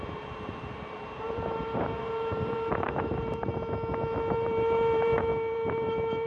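A train in the station gives a steady pitched whine over rumble and clatter. About a second in, a trumpet comes in and holds one long note close to the train's pitch, playing along with it.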